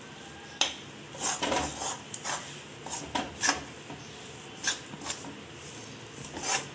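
Metal spatula scraping and clinking against a metal kadhai as gram flour is stirred and roasted in ghee, in irregular strokes about one or two a second.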